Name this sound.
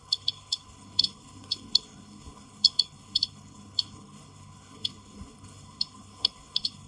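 Geiger counter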